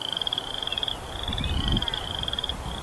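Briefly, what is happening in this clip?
A chorus of frogs trilling.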